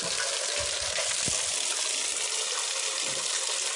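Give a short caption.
Water from a small spring running steadily down a rock face and splashing as a mug and metal pot are filled under it.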